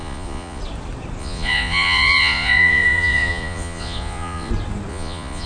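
A rooster crowing once, starting about one and a half seconds in, the call ending in a long held note.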